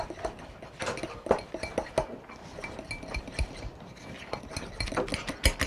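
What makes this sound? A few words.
spoon stirring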